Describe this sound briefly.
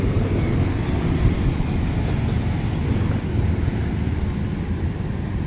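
Street traffic: cars and motorbikes passing, with wind rumbling on the microphone.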